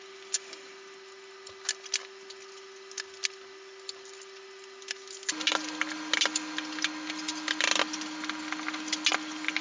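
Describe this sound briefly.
Small metal fittings clinking and particleboard drawer panels knocking and tapping as flat-pack drawer parts are handled and set in place, over a steady hum.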